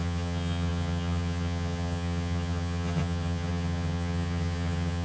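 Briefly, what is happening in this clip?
Steady electrical mains hum: a low buzz with several higher tones stacked above it, unchanging throughout.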